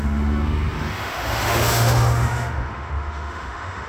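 A car driving past close by, its engine and tyre noise rising to a peak about two seconds in and then falling away, over a steady low engine note.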